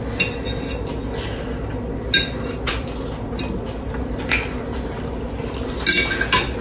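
Metal fork clinking and scraping on a ceramic dinner plate: a few scattered sharp clinks with a brief ring, the loudest cluster about five and a half seconds in.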